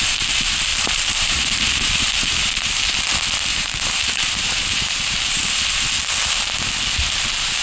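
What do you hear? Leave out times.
A thick piece of meat sizzling in a Fujita Kinzoku 'Frying Pan Jiu' iron frying pan over a campfire. A few sharp clicks come first.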